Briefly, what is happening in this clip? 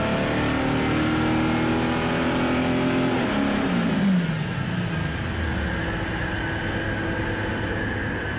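Audi SQ5's 3.0-litre twin-turbo V6 diesel at full throttle on a chassis dyno.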